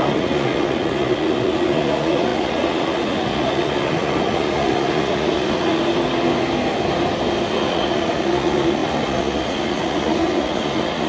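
Steady mechanical drone with a constant humming tone running through it.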